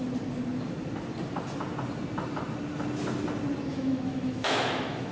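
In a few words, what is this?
machine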